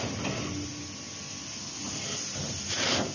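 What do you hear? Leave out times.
PET box thermoforming machine running: a steady hiss of compressed air.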